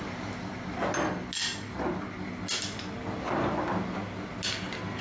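Metal hand tools being handled and set down, about half a dozen sharp clinks and knocks, several with a brief high metallic ring.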